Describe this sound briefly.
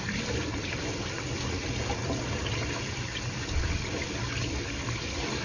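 Kitchen tap running steadily into a mesh sieve of rice as a hand swishes the grains to rinse them.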